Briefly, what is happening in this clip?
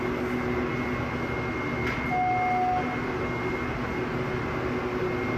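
Elevator car travelling down, with a steady hum and a thin high whine from its drive and ventilation.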